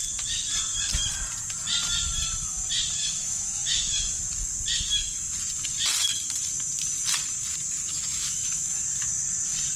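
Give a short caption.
Rural outdoor ambience: a steady high-pitched insect drone.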